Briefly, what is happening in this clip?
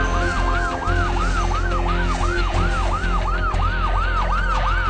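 Emergency vehicle sirens.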